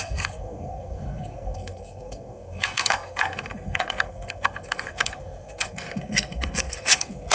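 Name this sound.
packaging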